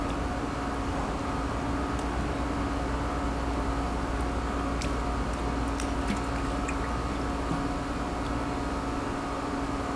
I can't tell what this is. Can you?
Soundscapes > Urban
The poolside courtyard of a condo complex on West Beach, Gulf Shores, Alabama. AC Hum, crickets, passing traffic (**Geolocation Note: Complex isn't on map, newer construction, marker is correct)